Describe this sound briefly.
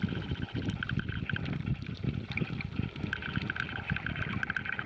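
Underwater sound picked up by a submerged camera: a muffled, crackling rush of water with many small clicks.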